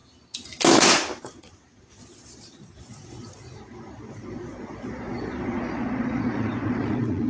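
A sharp puff of breath about half a second in, then a long breath blown over a deck of tarot cards held to the mouth, slowly swelling and fading near the end, to cleanse the cards.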